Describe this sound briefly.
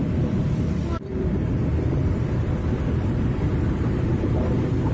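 Steady road and engine noise of a moving vehicle, with wind rumbling on the microphone.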